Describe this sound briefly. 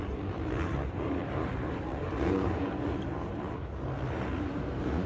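Motocross bikes racing on a supercross dirt track, their engines making a dense, steady din.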